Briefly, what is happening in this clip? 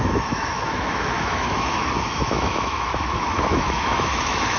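BNSF diesel-electric freight locomotives (GE ET44C4s and a Dash 9) under power, pulling away from a stop: a deep engine rumble with a steady whine, growing steadily louder as the lead units approach and pass.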